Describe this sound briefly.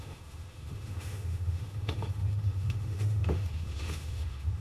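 Scialatielli and sauce cooking in a pan while being stirred with a spoon, over a low steady rumble. There are a few light clicks of the spoon against the pan.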